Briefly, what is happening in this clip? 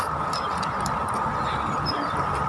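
Eating with the hands.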